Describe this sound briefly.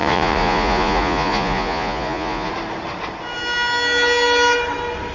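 Freight train wagons rumbling and rattling as the train rolls away, fading steadily.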